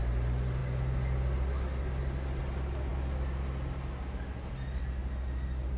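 A steady low machine hum, even throughout, with a metal spoon faintly scraping in a plastic cup of coconut coir.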